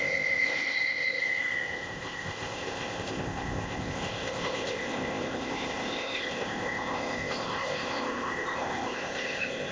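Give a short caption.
Double-stack intermodal well cars rolling past, their wheels running steadily on the rails with thin, high wheel squeals on and off.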